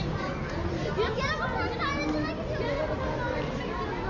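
A group of children chattering and calling out, their high voices overlapping, over the babble of a crowd.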